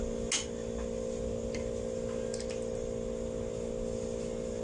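A spoon clicks sharply once against the bowl about half a second in, then gives a few faint light ticks while stirring, over a steady low hum.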